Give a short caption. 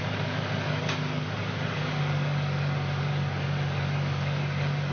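Duramax 6.6-litre V8 turbodiesel of a 2003 GMC 2500HD running at a steady idle.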